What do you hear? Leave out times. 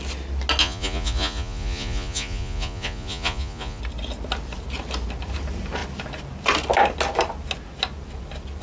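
Socket ratchet clicking and small metal clinks as exhaust manifold nuts are backed off their studs on a BMW M52TU/M54 engine, in a few short runs of clicks with pauses between.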